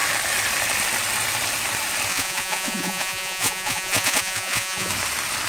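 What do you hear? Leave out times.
Chicken pieces in teriyaki marinade sizzling steadily as they fry in a hot non-stick wok with a little oil.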